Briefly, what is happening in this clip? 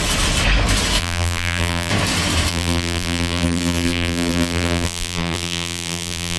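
Stick-electrode arc cutting into the steel rear axle housing of a truck.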